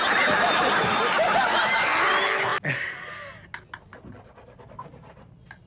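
A man laughing and shouting with loud studio-audience laughter, an inserted clip from a TV comedy show, cut off suddenly about two and a half seconds in; after that only faint clicks.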